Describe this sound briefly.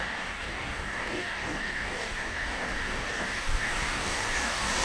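BR Standard Class 4MT 4-6-0 steam locomotive 75078 running in and passing close, with a steady hiss of steam. It grows louder.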